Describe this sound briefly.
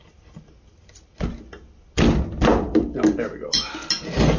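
Wrench clinking and knocking against a steel brake caliper as its tight 11 mm bleeder screw is worked.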